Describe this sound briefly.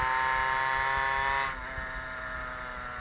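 Stadion S11 moped's 50cc two-stroke engine under way.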